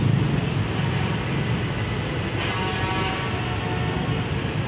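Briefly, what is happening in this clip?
Heavy road traffic in a jam: buses and cars running with a steady low engine rumble and road noise.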